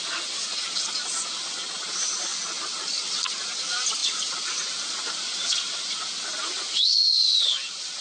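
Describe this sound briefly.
Steady background hiss with a few faint clicks.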